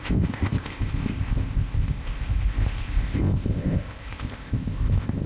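Wind buffeting the camera microphone on a mountain bike riding a dirt singletrack, with an uneven low rumble and short knocks from the bike and tyres over the bumpy trail.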